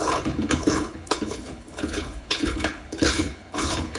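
Scraping inside a metal cooking pot: repeated, irregular strokes about every half second to a second.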